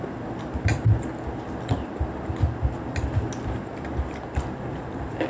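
Soft eating sounds at a table: small clicks and taps from fingers mixing rice on plates, and chewing, with one sharper knock and thud about half a second in.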